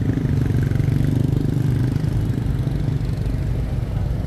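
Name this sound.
motorbike traffic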